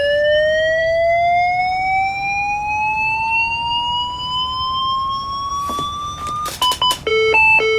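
Manual defibrillator charging: its whine rises steadily in pitch for about seven seconds. It stops with a few clicks near the end and gives way to repeated beeps, about two a second, signalling that it is charged and ready to shock.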